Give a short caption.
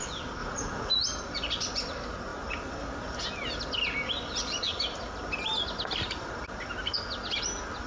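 Chorus of songbirds singing, with many overlapping short chirps, trills and whistled phrases.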